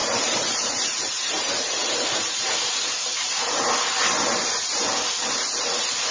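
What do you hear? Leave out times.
Gravity-feed spray gun spraying paint with compressed air: a steady hiss, with a few brief breaks in the spray.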